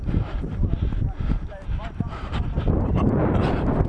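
Running footsteps on grass and wind buffeting a first-person camera's microphone during a flag football play, a steady low rumble broken by quick thuds, with faint shouts from players.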